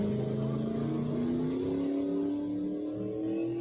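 Pulling tractor's engine at high revs under load during a hook, its pitch climbing steadily as it pulls the sled down the track.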